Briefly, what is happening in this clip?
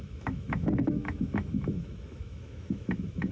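Scattered knocks, clicks and clatter of parts and tools being handled during heater-core disassembly, over a steady low rumble.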